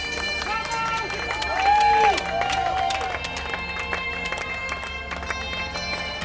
IronMan 2014 Finish line, Frankfurt, Germany - IronMan Frankfurt 2014 Marathon Finish line
IronMan Frankfurt 2014
Marathon Finish Line - Cheers, cowbells and celebrations during the athletes arrival
Zoom H6 with SGH-6 Mic with wind muffler.